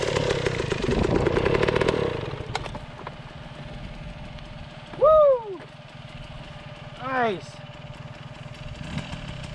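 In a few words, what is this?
dirt bike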